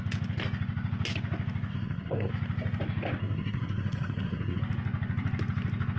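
A small engine running steadily with a fast, even pulse, with a few sharp clicks and knocks of cooking utensils over it.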